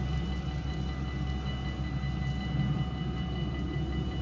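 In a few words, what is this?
crossing bell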